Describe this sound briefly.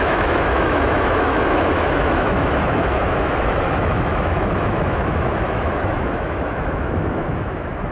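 Boeing 747-400's four jet engines just after touchdown. A falling whine comes first.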